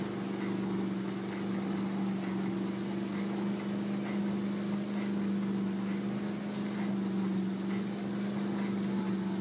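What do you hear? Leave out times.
Towing boat's engine running steadily at a constant pitch, over the rush of its churning wake.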